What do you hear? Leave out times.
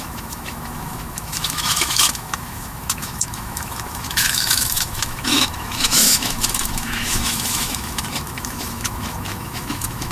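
Two people eating crispy fried chicken wings: chewing and crunching.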